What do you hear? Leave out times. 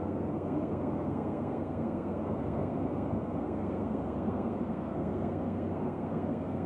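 Floodwater from an overflowing creek rushing through a village street in a steady, unbroken torrent.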